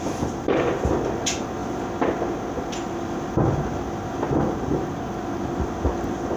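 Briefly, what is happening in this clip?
Aerial fireworks shells bursting at a distance: irregular bangs, some coming in quick runs of two or three.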